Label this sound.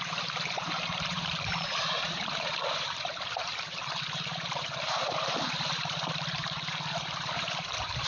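fish splashing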